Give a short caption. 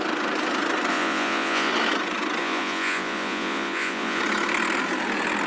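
Steady engine-like running of a toy mini tractor as it tows a trolley loaded with wood.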